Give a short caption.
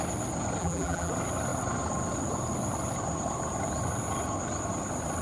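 Distant diesel-electric locomotive hauling a passenger train, its engine running steadily under a wash of rolling and hissing noise.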